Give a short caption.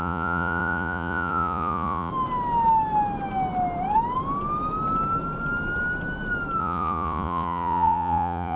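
Emergency vehicle siren in a slow wail.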